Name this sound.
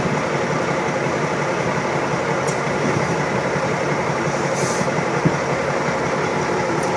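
log truck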